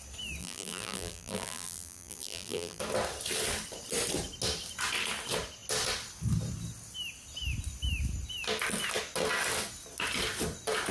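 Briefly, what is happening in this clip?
Hands squeezing and kneading sticky glitter slime, making a stream of irregular wet clicks and pops.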